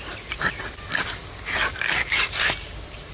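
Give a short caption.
Catfish being cut on a boti, an upright curved blade fixed to a wooden base: faint, irregular scraping and crunching of flesh and bone against the blade, with a dozen or so sharp clicks.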